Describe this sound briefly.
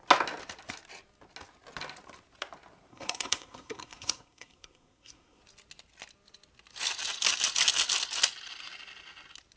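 Clicks and rattles of a plastic Beyblade string launcher being handled.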